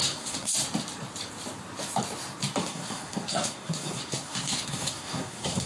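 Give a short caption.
Two boxer puppies playing on a hardwood floor: their claws click and skitter in quick, irregular patters as they scramble after a rope toy.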